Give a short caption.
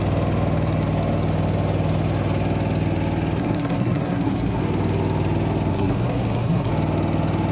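Small single-cylinder engine of a peque-peque, a longtail-propeller river canoe, running steadily under way.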